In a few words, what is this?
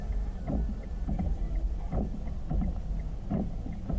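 windshield wiper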